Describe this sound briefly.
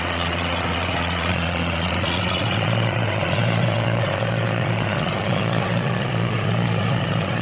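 Small electric motor of a miniature water pump running steadily with a hum, its tone shifting slightly a couple of times, over the splashing of water gushing from the outlet pipe.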